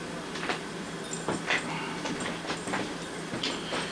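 Low room noise with a few faint, sharp clicks, the last one near the end.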